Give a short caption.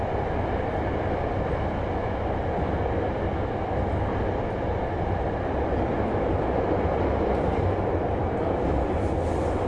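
Hankyu 6300-series electric train running along the track, heard from inside the car: a steady rumble of wheels and running gear.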